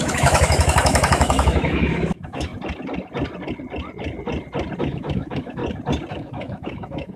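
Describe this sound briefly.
Red single-cylinder diesel engine of a tractor-truck running loud.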